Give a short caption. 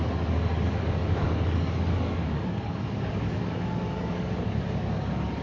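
Caterpillar C13 diesel engine of a NABI 40-foot transit bus running under way, heard from inside the bus.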